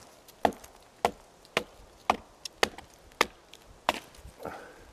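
Seven sharp knocks, about one every half second, as a chaga growth on a birch trunk is struck to knock a piece of it loose.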